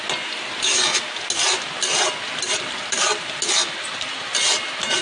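A metal spoon scrapes around a metal kadhai in quick repeated strokes, stirring thick semolina upma over a steady low hiss. The upma is thickening as the semolina soaks up the last of the water.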